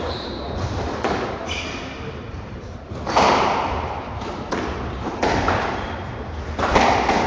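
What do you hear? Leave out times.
Squash rally: the ball is struck by rackets and smacks off the court walls in an irregular run of sharp hits, with a few short high squeaks from shoes on the court floor.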